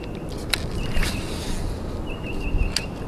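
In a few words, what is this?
animal call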